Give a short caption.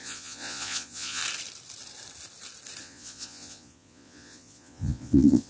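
Dry rustling and crackling of forest undergrowth, twigs and branches as someone moves through it, in two spells with a short gap between.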